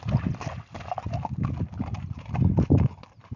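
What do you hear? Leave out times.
Horse's hooves clip-clopping at a walk on a dirt and gravel road, with scattered gritty crunches and a few louder low rumbles along the way.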